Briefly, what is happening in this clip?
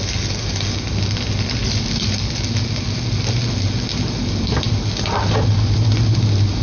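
Pork slices sizzling on a hot electric grill plate, with frequent short clicks and taps of wooden chopsticks against the plate as the slices are turned.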